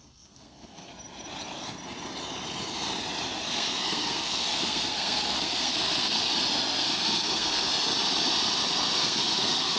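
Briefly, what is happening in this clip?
Big-size anar (flower-pot fountain firework) spraying sparks.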